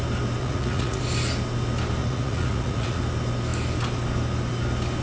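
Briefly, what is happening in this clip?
A steady low hum with a faint hiss and a few faint ticks, and no other sound.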